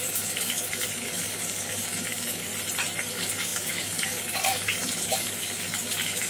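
Chopped onions, curry leaves and green chillies sizzling steadily in hot oil in a kadai, with light crackling, just after a ground spice paste is added.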